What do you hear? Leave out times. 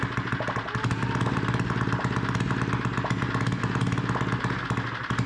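A Power Fist 79cc single-cylinder OHV four-stroke engine.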